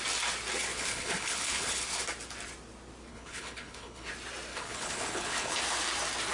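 Black 260 latex twisting balloon being handled and twisted in the hands: a crackly rubbing of latex against fingers and against itself, with a quieter spell about two and a half seconds in.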